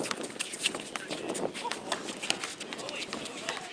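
Basketball players running on an outdoor hard court: a patter of quick sneaker footfalls and scuffs, with players' voices calling out.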